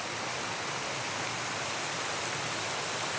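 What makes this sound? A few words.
stream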